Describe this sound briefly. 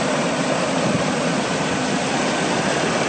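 2022 Chevrolet Silverado 2500HD's 6.6-litre V8 gas engine idling steadily, heard close up in the open engine bay.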